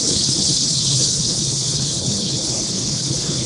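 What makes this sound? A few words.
insects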